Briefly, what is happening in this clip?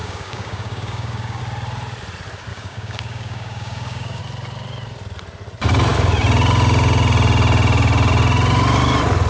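Hero Karizma R motorcycle's single-cylinder engine running while riding, its pitch rising and falling with the throttle.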